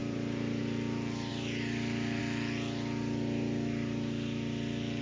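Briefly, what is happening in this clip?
Engine-driven inflation fan running at a steady speed, blowing cold air into a hot-air balloon envelope: a constant engine drone with propeller whir.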